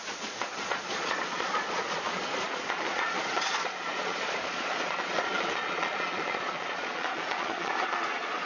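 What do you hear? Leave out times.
LMS Black Five 4-6-0 steam locomotive 45305 running past with a train of coaches, its exhaust beating out a steady, rapid chuff.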